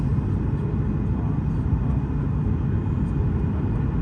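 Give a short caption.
Steady low cabin roar of a Boeing 737 airliner descending on approach, engines and airflow heard from inside the cabin at a window seat over the wing.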